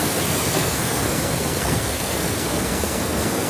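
Waterfall pouring into a rock pool: a steady rushing of falling water.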